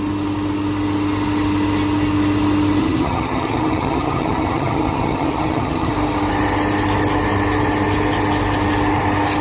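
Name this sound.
dust extractor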